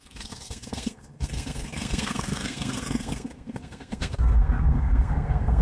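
Manual toothbrush scrubbing over teeth and tongue, a soft, rapid, scratchy brushing. About four seconds in, a louder low rumble and a few knocks take over.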